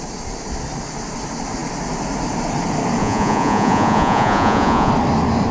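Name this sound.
vehicle traffic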